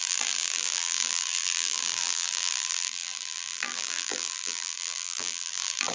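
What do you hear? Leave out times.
Turnip sabzi sizzling in a metal pot while a wooden spatula stirs and scrapes through it, with repeated short knocks of the spatula against the pot.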